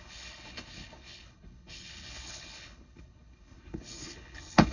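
Cardboard box being turned and handled, giving a few stretches of soft rubbing and scraping. There is a single sharp knock near the end.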